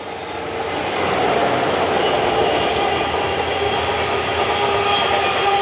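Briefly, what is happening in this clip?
Horn of a South African Class 15E electric locomotive.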